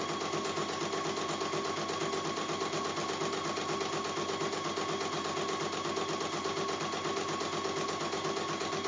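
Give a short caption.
CNY E900 computerized embroidery machine stitching a design, its needle striking in a fast, even rhythm over a steady tone from the machine.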